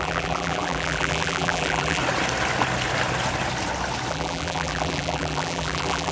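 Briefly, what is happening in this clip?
Water rushing and splashing steadily along the hull of a kayak moving under electric trolling-motor power, with a faint steady hum underneath.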